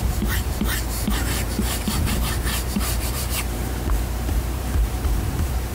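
First-generation Apple Pencil strokes and taps on an iPad Pro screen fitted with a matte screen protector: faint scratchy strokes with light ticks of the tip, about two or three a second, easing off about three and a half seconds in. A few soft low bumps follow.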